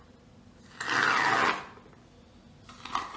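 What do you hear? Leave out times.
Aerosol can of shaving foam spraying foam in hissing bursts.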